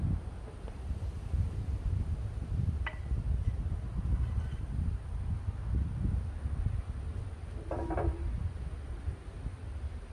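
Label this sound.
car lift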